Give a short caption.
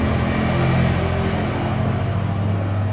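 Mother cat purring close up while nursing her newborn kittens, a steady low pulsing hum.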